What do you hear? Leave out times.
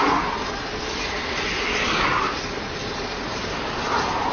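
City street traffic, heard steadily.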